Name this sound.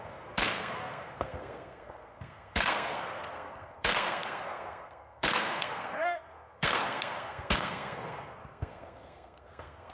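shotgun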